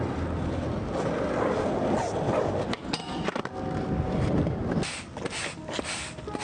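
Skateboard wheels rolling on concrete, with a few sharp clacks of the board about three seconds in. A run of loud, hissing scrapes follows near the end.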